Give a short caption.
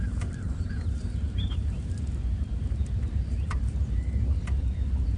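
A few faint, short bird chirps over a steady low rumble, with several sharp ticks.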